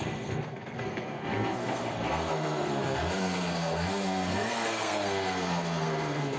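TVS Suzuki Max 100 motorcycle's small two-stroke single-cylinder engine running and being revved through the exhaust. The sound comes in suddenly, the pitch climbs and dips a couple of times, then holds high and eases down slowly near the end.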